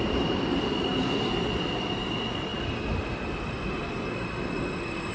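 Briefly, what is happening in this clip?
R160 New York City subway train pulling into the station and slowing to a stop: a loud rumble of wheels on rails.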